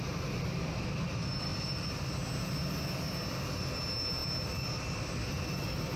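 CNC machining centre's spindle running steadily as its disc-shaped tool works along the edge of a curved furniture front, with a low hum under a thin high whine that comes in about one and a half seconds in.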